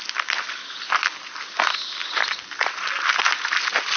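Footsteps of a person walking along a dirt trail strewn with stones, dry leaves and twigs, about two short, sharp steps a second.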